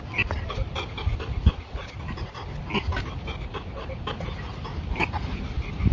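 Rapid, rhythmic panting, with a couple of soft low thuds near the end.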